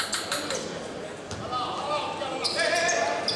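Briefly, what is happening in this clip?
Basketball game sounds echoing in a large hall: the ball bouncing, shoes on the court and players' and spectators' voices.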